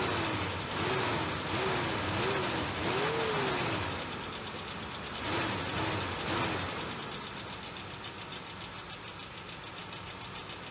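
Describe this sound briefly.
2005 Ford F-150's 5.4-litre Triton V8 running just after a start: a steady fast idle.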